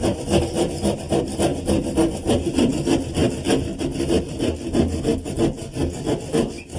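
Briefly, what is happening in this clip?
Hand saw sawing through the ceiling in rapid, repeated strokes to cut the fan opening.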